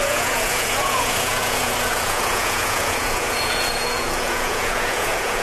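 Steady rush of fast-flowing river water, with faint voices of people nearby.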